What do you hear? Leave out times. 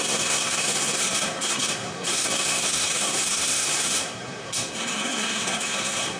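Excimer laser firing during LASIK ablation.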